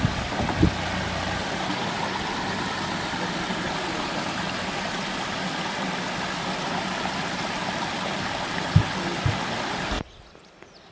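Water rushing over a series of small rock-ledge cascades, a steady even rush with a few brief low thuds. About ten seconds in it cuts off abruptly to a much quieter outdoor background with faint ticks.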